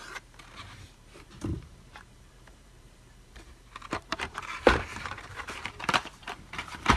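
Hot Wheels blister-card packages and a cardboard box being handled: soft crinkling and light taps, then busier rustling in the second half with a couple of sharp knocks.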